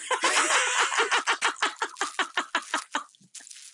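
Laughter in a long run of quick, rhythmic bursts that dies away about three seconds in.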